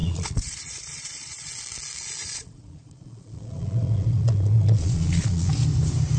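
MIG welder laying a spot weld on a steel patch panel: a dense crackling hiss for nearly three seconds that then stops. After a short pause a low steady hum follows.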